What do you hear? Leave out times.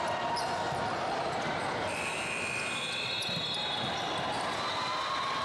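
Basketball bouncing on a gym floor during play, over a steady din of voices from players and spectators.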